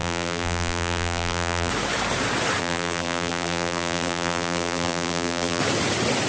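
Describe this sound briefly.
Shallow rocky stream running and splashing over stones, a steady rushing of water.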